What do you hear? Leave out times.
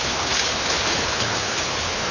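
Heavy rain falling in a downpour, a steady even hiss.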